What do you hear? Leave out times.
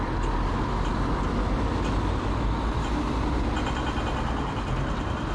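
City street traffic.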